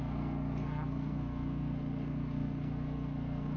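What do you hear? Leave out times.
Suzuki 2.5 hp single-cylinder four-stroke outboard motor running steadily, pushing a small kayak along a canal.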